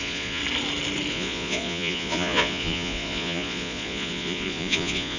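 Marinated chicken legs sizzling steadily as they fry in oil in a nonstick frying pan. A few short clicks come from metal tongs turning the pieces against the pan.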